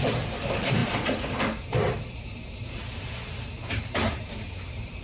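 Knocks and clatter, then a sharp bang a little over one and a half seconds in and a second bang about four seconds in: doors being opened and shut in a home.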